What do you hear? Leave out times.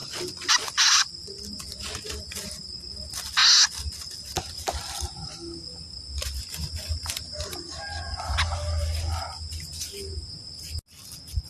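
Nearly fledged chicks of a small brown songbird squawking in their nest, short harsh calls.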